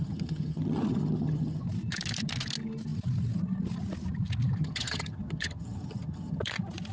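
Aerosol spray-paint can spraying in several short hissing bursts, a second or less each, over a steady low hum.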